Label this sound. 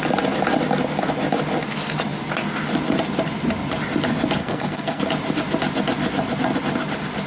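stitching roller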